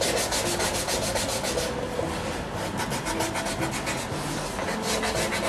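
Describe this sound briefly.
Sole edge of a Goodyear-welted shoe being sanded by hand.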